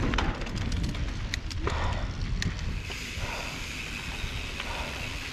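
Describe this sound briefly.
Wind buffeting an action camera's microphone over the rumble of knobby mountain-bike tyres on a dirt trail descent, with the bike rattling over bumps.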